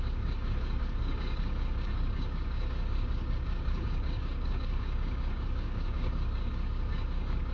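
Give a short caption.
Chenglong truck's diesel engine idling steadily, heard from inside the cab while the truck stands still.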